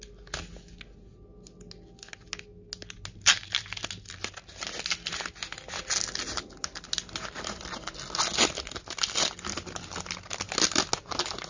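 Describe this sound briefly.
Foil wrapper of a Pokémon TCG Sword and Shield booster pack being torn open and crumpled by hand.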